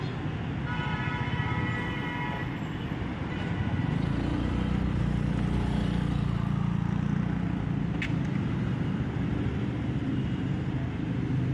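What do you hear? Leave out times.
Road traffic at a busy city junction, a steady engine and tyre rumble.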